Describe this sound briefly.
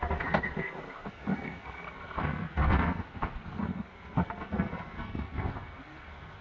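Irregular knocks, thumps and rustling from people moving about a room and handling things, over a faint steady high whine.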